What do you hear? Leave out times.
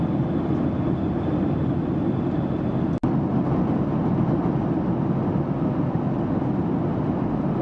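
Steady roar of a Boeing 737 airliner in flight, heard inside the passenger cabin: engine and airflow noise.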